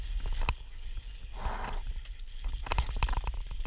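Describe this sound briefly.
Santa Cruz Megatower full-suspension mountain bike descending a dry dirt trail: tyres running over dirt and stones with many irregular sharp knocks and rattles from the bike, over a steady low rumble of wind on the microphone.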